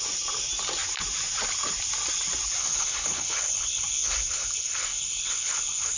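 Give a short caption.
A steady high-pitched drone of insects over a low rumble.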